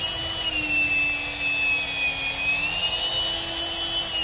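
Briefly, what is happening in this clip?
Electric angle grinder fitted with a sanding disc on a rubber backing pad, running continuously as it sands a glued-up wooden board surface. Its high motor whine wavers slowly up and down in pitch as the load on the disc changes.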